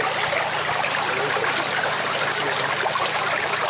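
Shallow creek flowing over stones: a steady rush of running water with small trickles.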